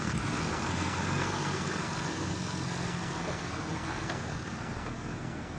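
Motor vehicle engine running nearby, with a steady low hum over road traffic noise.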